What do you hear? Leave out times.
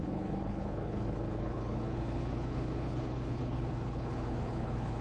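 Boat motor running steadily under way, loud and close, its note shifting slightly a couple of times.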